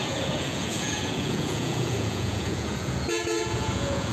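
Jammed road traffic: a steady din of engines and road noise, with a short vehicle horn blast about three and a half seconds in.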